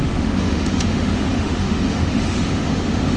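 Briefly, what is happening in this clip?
Cabin noise of a moving GO Transit commuter train: a steady low rumble of the wheels running on the rails, with scattered small clicks and rattles.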